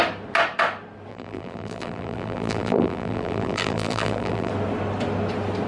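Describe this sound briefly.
Metal clicks and clanks of a steel billet being clamped in milling-machine vises by hand.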